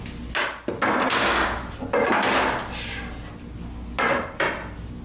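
Wooden rib knocking and clattering against the plywood box frame as it is handled and set in place: several sharp wooden knocks, the loudest about a second in.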